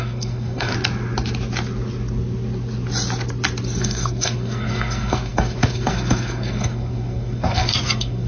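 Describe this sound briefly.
Trading cards and clear hard plastic card holders being handled, a card being fitted into its case: scattered light clicks, taps and scrapes over a steady low hum.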